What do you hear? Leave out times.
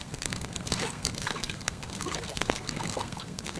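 Wood fire crackling steadily: dense, irregular pops and snaps over a constant low rumble.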